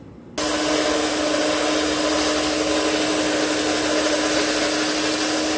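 Handheld electric mixer switched on suddenly a little under half a second in, then running steadily at one speed with a constant hum, blending cake batter in a steel bowl.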